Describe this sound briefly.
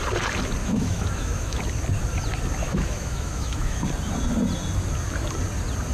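Small rowboat being paddled across calm lake water.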